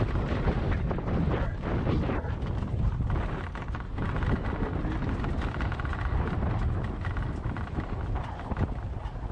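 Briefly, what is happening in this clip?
Dual-sport motorcycle rolling down a rough track of loose slate: a continuous rough rumble of tyres on stones and the bike jolting over bumps, with many small knocks.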